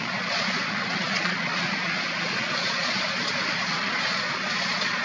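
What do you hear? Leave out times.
Steady outdoor background noise: a continuous hiss with a faint low hum underneath and no distinct event.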